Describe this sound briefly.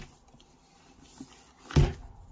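Shrink-wrapped cardboard box set being handled and turned over: several dull knocks against the desk.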